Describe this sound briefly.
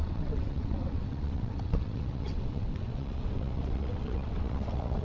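Small outboard motor of an inflatable dinghy running under way, a steady engine tone.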